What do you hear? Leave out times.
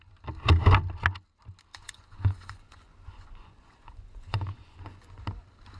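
Irregular knocks, clicks and scuffs of someone moving about in deep snow among saplings, heard close up through a helmet-mounted camera.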